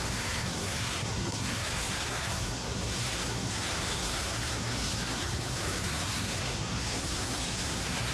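Steady outdoor background noise, wind on the microphone, with no distinct events.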